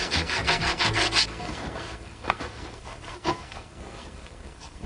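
Sandpaper rubbed by hand over the varnished wooden case of a mantel clock, light sanding between coats to take off drips and brush marks. Quick back-and-forth strokes, about seven a second for the first second and a half, then fainter rubbing with a couple of light ticks.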